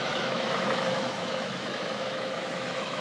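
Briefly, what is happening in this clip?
Helicopter approaching overhead.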